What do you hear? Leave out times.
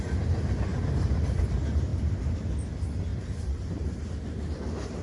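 CN freight train's gondola cars rolling past at speed.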